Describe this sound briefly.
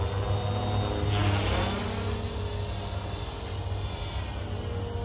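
Radio-controlled model helicopter in flight: a continuous whine from its rotors and motor.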